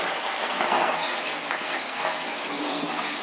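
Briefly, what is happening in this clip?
Clam-meat vadas deep-frying in hot oil in a kadai: the oil sizzles and bubbles in a steady crackling hiss.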